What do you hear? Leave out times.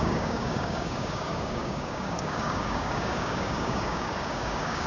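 Heavy rain in a city street with traffic passing on the wet road.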